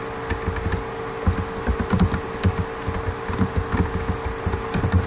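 Typing on a computer keyboard: irregular soft key clicks and thumps, several a second, over a steady hum.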